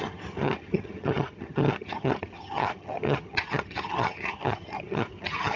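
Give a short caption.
Eating sounds from a purple star-shaped cake: repeated crunchy bites and chewing, with irregular crackles packed close together throughout.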